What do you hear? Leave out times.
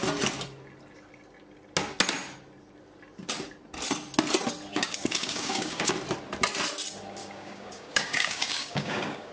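Crockery and cutlery clinking and clattering in a stainless-steel kitchen sink as dirty mugs, knives and spoons are handled, in a long run of separate knocks and clinks.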